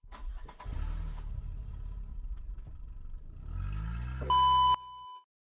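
Recorded car engine sound starting up and running, revving up near the four-second mark, then a loud, steady, high-pitched beep lasting about half a second.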